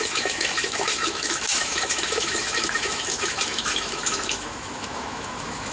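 Water poured from two plastic bottles splashing into water pooled on top of sand, stopping about four seconds in, after which only a faint hiss remains. A single sharp click about one and a half seconds in.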